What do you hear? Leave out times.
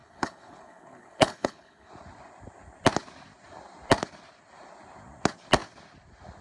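Consumer aerial firework cake firing shot after shot.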